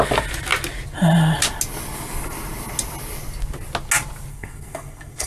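Scattered small clicks and taps from test leads being handled and connected and bench instrument buttons being pressed, with one sharper click a little past three and a half seconds in.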